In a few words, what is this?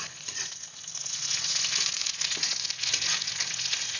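frying food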